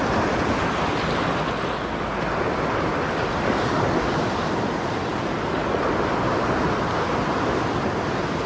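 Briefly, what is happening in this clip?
Sea surf breaking and washing over rocks close by.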